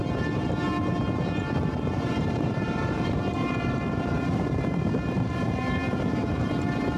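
Fishing trawlers' horns sounding together in protest, several steady tones at different pitches overlapping, some cutting out and coming back in, over a steady rush of wind, sea and engine noise.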